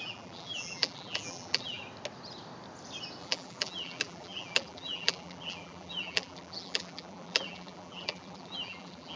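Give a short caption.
A small bird attacking its own reflection in a car's side mirror.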